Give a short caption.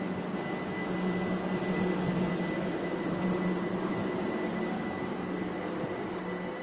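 Class 379 Electrostar electric multiple unit pulling away from the platform. Its electric traction equipment gives a steady hum.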